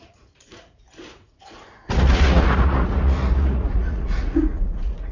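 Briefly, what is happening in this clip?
Crunching of a tortilla chip being chewed, in short crackles.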